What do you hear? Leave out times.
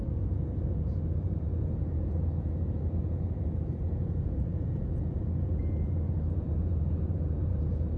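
Cabin noise of an Airbus A321neo on final approach, heard at a window seat by the wing: a steady low rumble of its Pratt & Whitney geared-turbofan engines and rushing air, with a faint steady hum.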